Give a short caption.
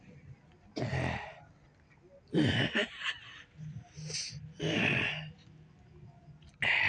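An excited ox snorting: about six forceful, breathy huffs at irregular intervals.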